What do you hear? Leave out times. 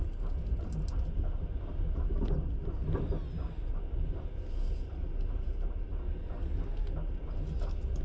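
Loud, steady low rumble of a vehicle on the move, with scattered short knocks.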